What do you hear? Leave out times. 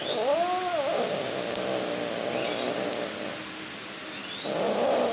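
Cat yowling during mating: two long, wavering caterwauls.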